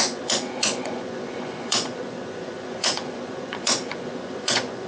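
HP 8405A vector voltmeter's frequency-range rotary switch turned by hand, clicking through its detents: seven sharp clicks at uneven intervals, three in quick succession and then four more spread out, as it is set to the 200 MHz range.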